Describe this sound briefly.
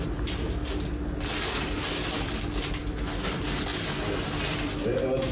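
Tap water running into a kitchen sink in three long spells with short breaks between, over a steady low hum.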